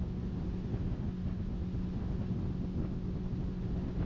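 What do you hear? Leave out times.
Outboard motor running at speed with a steady hum as a small boat planes across the water, under heavy wind buffeting on the microphone.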